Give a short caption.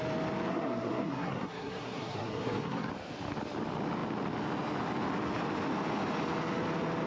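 Yamaha R6's inline-four engine running steadily while riding, with wind rushing over the camera microphone.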